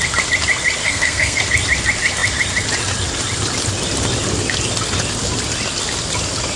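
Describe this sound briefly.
Forest ambience.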